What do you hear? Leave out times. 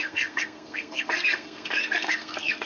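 A group of month-old mallard ducklings calling over and over in short, high squawky quacks that run into each other, with light splashing as they paddle about in a tub of water.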